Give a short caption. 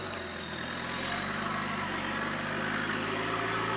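Toyota Land Cruiser LJ73's 2.4-litre turbo-diesel engine working under load as the truck crawls over logs.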